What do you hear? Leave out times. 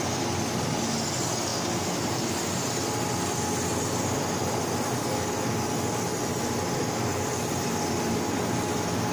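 Corn puffed ring roasting and processing machinery running with a steady, even noise and a constant hum.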